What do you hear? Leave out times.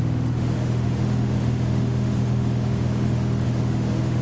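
Tow boat's engine running steadily while pulling a wakeboarder, with water rushing past the hull.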